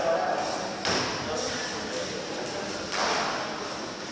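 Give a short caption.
Feet landing hard on a wooden plyo box and on the gym floor during repeated box jumps.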